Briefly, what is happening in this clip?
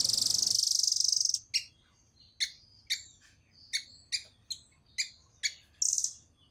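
Blue nuthatch calling: several loud, high-pitched trilled bursts.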